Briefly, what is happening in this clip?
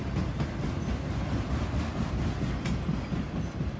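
Freight train of autorack cars rolling past: a steady rumble and rattle of wheels and car bodies, with clicking over rail joints and a couple of brief faint wheel squeaks.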